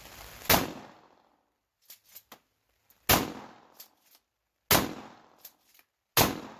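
Four 12-gauge pump-action shotgun shots, about one and a half to two and a half seconds apart, each dying away briefly. Between shots come the short clacks of the fore-end being racked to chamber the next shell.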